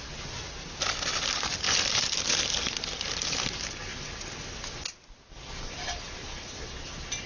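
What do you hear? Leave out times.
A clear plastic bag crinkling as it is handled, in two spells.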